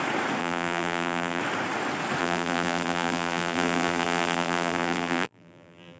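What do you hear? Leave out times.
Stream water rushing and splashing over a rock ledge, a steady loud rush.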